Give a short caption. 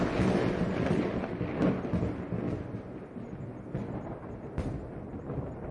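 Lightning strike with thunder.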